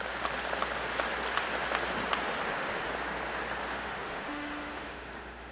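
Audience applauding, the clapping swelling in at the start and dying away toward the end.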